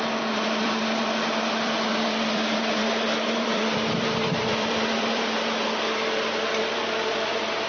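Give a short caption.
Cooling fans of an argon-ion laser power supply running steadily, a whir with a steady hum.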